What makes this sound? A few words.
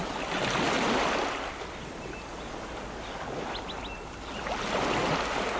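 waves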